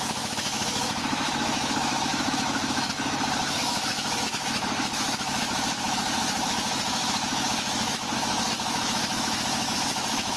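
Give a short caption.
A stationary single-cylinder diesel engine runs steadily, driving a homemade table circular saw whose blade is cutting through lamtoro (leucaena) wood planks.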